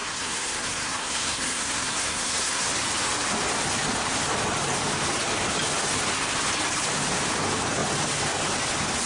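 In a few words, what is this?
machinery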